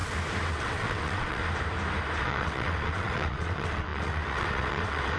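Racing snowmobile running steadily at speed: a constant engine drone mixed with track noise, holding an even pitch and level throughout.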